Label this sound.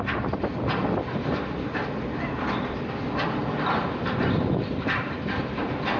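anchor chain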